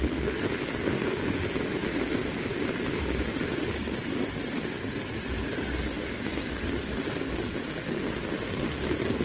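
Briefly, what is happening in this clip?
Very heavy rain falling steadily.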